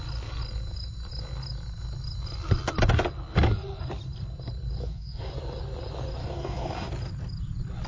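Small RC rock crawler clambering over rocks, with a cluster of loud knocks and clunks about two and a half to three and a half seconds in as the chassis and tyres bang against the stone, over a steady low rumble.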